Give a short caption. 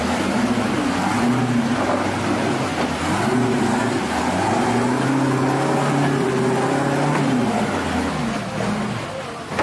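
Off-road vehicle engine running and revving.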